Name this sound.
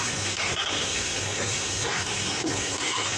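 frying food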